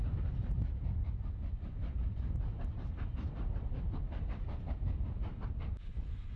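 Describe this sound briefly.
Steam-hauled passenger train running past and pulling away.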